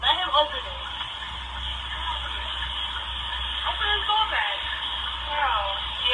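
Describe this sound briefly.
Voices from a dashcam recording played back through laptop speakers: a woman and others arguing inside a car, sounding thin like a phone, over a steady low hum.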